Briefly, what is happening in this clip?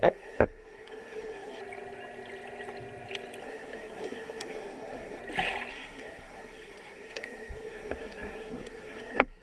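Muffled underwater sound in a swimming pool, heard through a submerged camera: a steady hum with several held pitches, broken by bursts of splashing and bubbling from swimmers.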